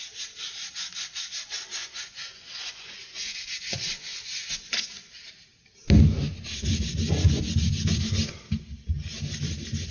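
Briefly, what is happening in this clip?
A cloth rag rubbed over a wooden hiking stick in quick, even back-and-forth strokes.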